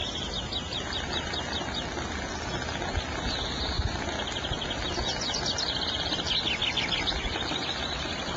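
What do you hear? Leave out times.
Small songbirds singing in fast, high trills, several phrases overlapping, some ending in quick downward sweeps, over a steady low rumble.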